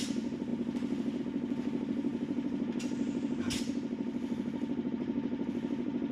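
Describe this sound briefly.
Pneumatic spot welding machine joining sheet steel: a dozen or so short, sharp clack-hisses at irregular intervals as the air cylinder drives the electrodes down for each weld, over a steady low hum.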